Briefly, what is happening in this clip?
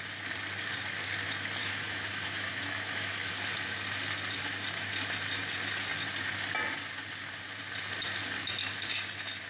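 Shredded cabbage frying in a pan with a steady sizzle.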